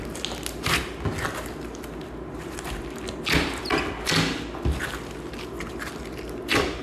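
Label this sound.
slime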